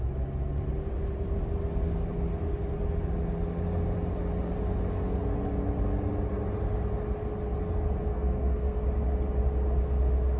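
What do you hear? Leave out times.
A car driving, heard from inside the cabin: engine and tyre-on-road rumble.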